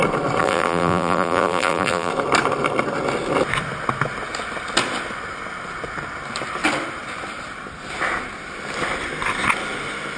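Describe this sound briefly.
Skateboard wheels rolling over concrete and smooth floors, a steady rolling noise broken by several sharp clacks of the board being popped and landed.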